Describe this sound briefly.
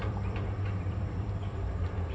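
Steady low rumble of distant traffic.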